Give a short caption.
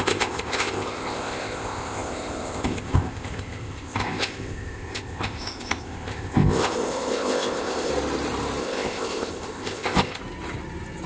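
Refuse truck engine running steadily, with repeated sharp knocks and bangs and a few brief whines.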